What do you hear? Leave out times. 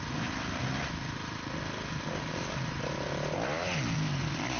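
Off-road dirt bike engines revving hard and dropping back again and again, rising and falling in pitch as the bikes climb rough ground, with some clatter.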